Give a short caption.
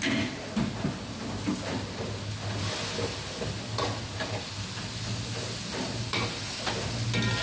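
Shrimp and squid stir-frying in a metal wok: a steady sizzle under repeated scrapes and knocks of a metal spatula against the pan.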